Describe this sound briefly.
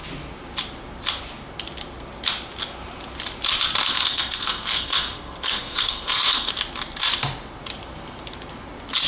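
Plastic 3x3 Rubik's cube turned rapidly by hand during a speedsolve: fast runs of clicking layer turns in bursts, broken by short pauses between groups of moves.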